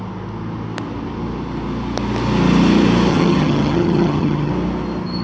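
A motor vehicle passing by: its engine hum grows louder to a peak a little past halfway, then fades. Two sharp clicks come shortly before the peak.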